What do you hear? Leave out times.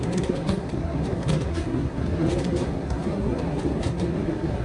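Irregular light clicks and ticks of fingers handling garlic and chopped pieces on a plastic cutting board, over a steady low background hum.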